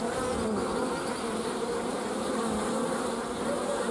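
Steady buzzing hum of many honeybees flying in and out of their hives, a sign that the colonies are alive and active.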